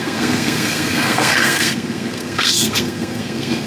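Pencil scratching softly across gesso-coated watercolour paper as long sweeping lines are drawn, with a brief louder hiss-like burst about two and a half seconds in.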